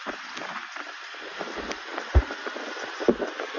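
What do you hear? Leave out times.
Road noise inside a moving vehicle.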